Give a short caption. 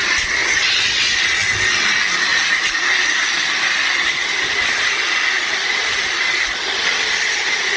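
Angle grinder cutting through a black plastic crate, running with a steady high whine in two long cuts.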